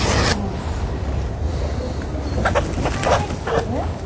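A little egret moving and flapping about in dry leaf litter: a brief rustle at the start, then a few short scratchy sounds in the second half.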